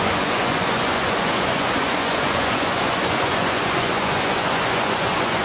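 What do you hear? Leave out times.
Steady rushing of water from a low, wide waterfall pouring over rock ledges and running through the rocky shallows below it.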